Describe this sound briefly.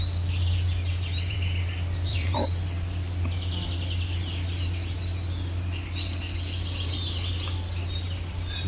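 Small birds chirping and trilling in short, scattered calls over a steady low hum.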